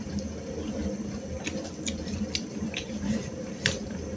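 Eating sounds: chewing and eating by hand from steel plates, heard as a dozen or so scattered small sharp clicks over a low steady hum.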